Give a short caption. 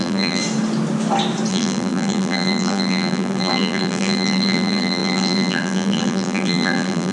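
Water running at a kitchen sink, with scattered light clinks and taps, over the steady low hum of an air fryer running.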